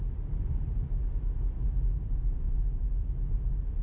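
Steady road and tyre noise inside the cabin of a Tesla Model 3, an electric car, at about 50 mph on a wet highway: a constant low rumble with a hiss over it.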